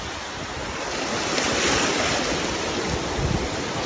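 Shallow water sloshing and lapping, with wind rumbling on the microphone.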